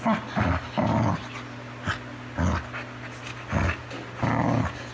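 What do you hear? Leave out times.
Two dogs play-wrestling, giving a string of short play growls and grunts.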